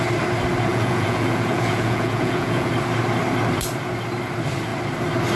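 Steady low background hum, with one sharp click about three and a half seconds in.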